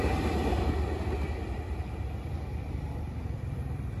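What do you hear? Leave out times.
D19E diesel-electric locomotive passing close by.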